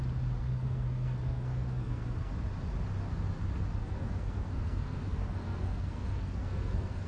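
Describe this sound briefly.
A car driving on a wet road in the rain: a steady hiss of tyres and rain under a low engine hum that steps up and down in pitch a few times.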